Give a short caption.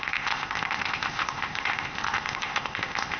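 Typing sound test on an Akko ACR Pro Alice Plus, a gasket-mounted custom mechanical keyboard with an Alice layout, fitted with modded switches and aftermarket keycaps. Fast, steady runs of keystrokes clack.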